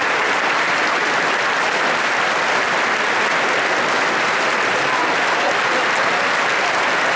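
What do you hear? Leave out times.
Concert hall audience applauding steadily, a dense, unbroken clapping at an even level.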